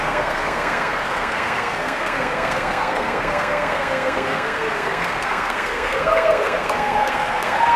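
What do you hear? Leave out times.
Audience applauding steadily and without a break.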